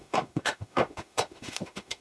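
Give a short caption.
Irregular light knocks, taps and clatter of objects being lifted and set down on a wooden desk as it is cleared, a laptop among them.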